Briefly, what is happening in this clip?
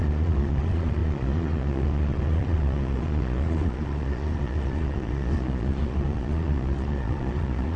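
Interior running noise of a JR West 225 series electric train, heard in a motor car fitted with a Hitachi IGBT VVVF inverter: a steady low rumble of wheels on rail with faint steady motor tones.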